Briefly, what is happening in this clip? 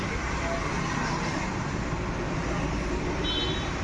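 Steady low background rumble of motor vehicles.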